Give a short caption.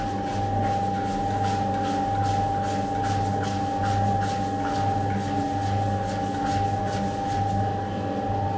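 Electric dough mixer running, its hook kneading a large batch of bread dough in a steel bowl: a steady motor whine with a regular rhythmic pulse.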